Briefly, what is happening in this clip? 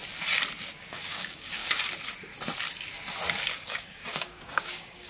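A hand mixing and kneading raw minced beef, beef fat and ground spices in a metal bowl: a run of irregular short, crackly squishes.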